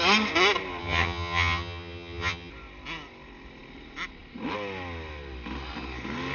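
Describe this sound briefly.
Motocross dirt bike engine revving hard, its pitch climbing again and again as it accelerates through the gears, with wind rushing over the microphone.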